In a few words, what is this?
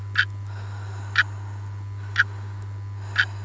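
clock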